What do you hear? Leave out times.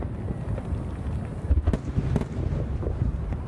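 Starmine fireworks barrage: aerial shells bursting in quick succession. Sharp bangs come at irregular intervals over continuous, dense low booming.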